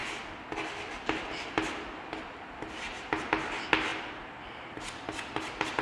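Chalk writing on a chalkboard: faint, irregular taps and short scratching strokes as letters are written.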